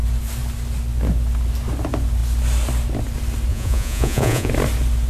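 Steady low hum with a faint steady tone above it, and a few soft breaths and rustles of a forearm pressing along a bare back, the most distinct about four seconds in.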